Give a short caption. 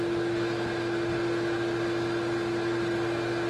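Ridgid shop vac running steadily with a floor nozzle, sucking debris off a wood floor: a constant motor hum over the rush of air.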